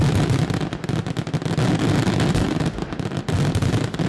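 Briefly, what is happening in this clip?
A dense fireworks barrage: aerial shells and low-fired effects bursting so rapidly that the reports merge into one continuous, loud, deep rumble with no breaks.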